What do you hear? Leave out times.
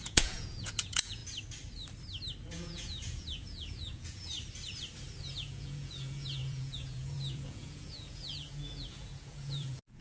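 Hand-operated spring staple gun (INGCO 3-in-1) firing staples into wood: several sharp metallic snaps.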